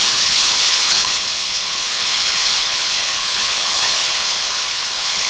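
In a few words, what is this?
frying food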